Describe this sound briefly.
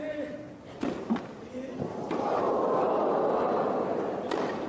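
Tennis ball struck by rackets on grass: a serve and rally shots as a few sharp hits.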